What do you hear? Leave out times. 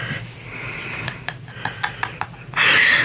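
A woman's quiet, breathy, stifled laughter.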